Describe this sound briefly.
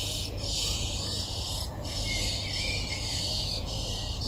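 Nestling birds begging for food.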